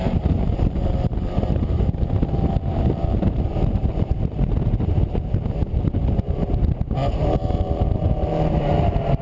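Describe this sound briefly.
Mazda MX-5's four-cylinder engine heard from inside the open cockpit at speed, revving up with a climbing pitch that drops back at each gearchange or lift, several times over. Heavy wind rush over the open top sits under the engine note.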